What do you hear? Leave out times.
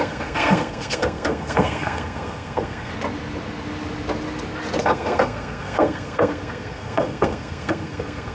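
A wooden interior panel knocked and rubbed against a VW bus's cargo door as it is test-fitted: scattered taps and scrapes.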